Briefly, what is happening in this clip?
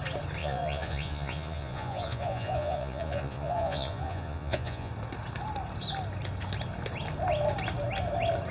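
Several birds calling at once: many short, arched calls repeating in quick runs, with thin high chirps scattered among them, over a steady low rumble.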